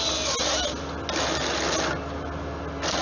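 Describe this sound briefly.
Vimek 404 SE small forest harvester working, its diesel engine running steadily under about six bursts of loud noise and a few sharp knocks from the harvester head as it cuts and feeds a small tree.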